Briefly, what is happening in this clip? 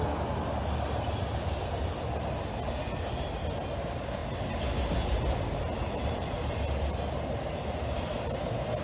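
Norfolk Southern mixed freight train's cars rolling past at speed: a loud, steady rumble and rattle of steel wheels on the rail with scattered clicks.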